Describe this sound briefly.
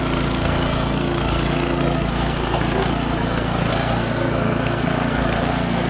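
Two-stage gas snowblower engine running.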